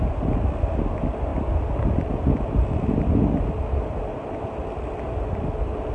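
Low rumbling background noise picked up by a phone's microphone, with a faint steady hum above it and no clear events.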